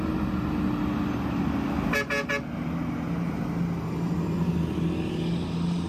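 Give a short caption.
Diesel engines of loaded dump trucks running under load as the trucks approach, the engine note dipping and rising a couple of times.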